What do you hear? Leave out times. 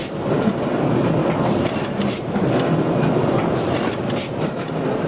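C-Pack VAC 929 onion bagging machine running. It makes a dense mechanical clatter full of rapid sharp clicks and knocks from its sealing and clipping mechanism.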